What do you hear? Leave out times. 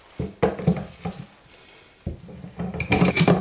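Small metal plumbing parts and hand tools clinking and knocking as they are handled and fitted.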